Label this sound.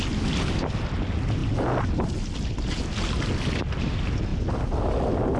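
wind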